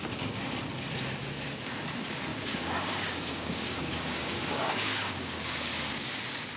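A car driving on wet tarmac, its tyres hissing through the water over a low, steady engine hum.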